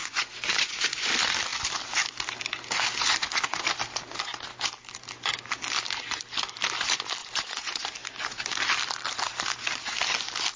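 Aluminium foil and a plastic bag crinkling as they are unwrapped by hand, a dense run of irregular crackles with a brief lull near the end.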